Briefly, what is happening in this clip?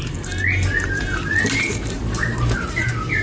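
Birds chirping in quick repeated series of short notes with a few higher falling calls, over a steady low rumble.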